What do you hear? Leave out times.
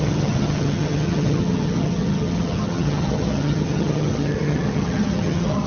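Steady rush of water in a boat dark ride's channel and cascades, a constant loud hiss with faint snatches of voices underneath.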